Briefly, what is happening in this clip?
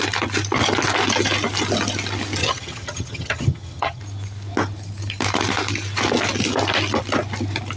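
Blocks of reformed and fresh gym chalk crushed and crumbled by hand into loose chalk powder: dry crunching and crackling with sharp snaps, in irregular bursts and short pauses. A faint steady low hum runs underneath.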